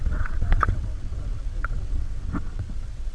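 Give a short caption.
Underwater ambience heard through a GoPro's waterproof housing: a steady low rumble with scattered faint clicks and ticks.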